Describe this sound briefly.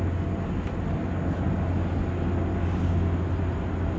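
A steady low mechanical hum, with a few faint ticks.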